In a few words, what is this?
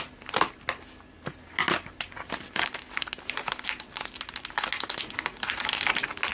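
plastic wrapper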